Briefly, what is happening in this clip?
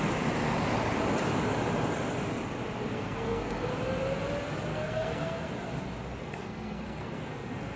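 Street ambience of road traffic running, with people talking in the background.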